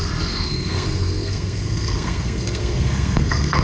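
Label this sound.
motor hum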